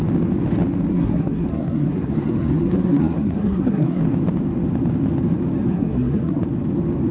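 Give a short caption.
Boeing 737-800's CFM56-7B jet engines at take-off thrust, heard from inside the cabin during the take-off roll and lift-off. It is a steady, loud noise, heavy in the low end.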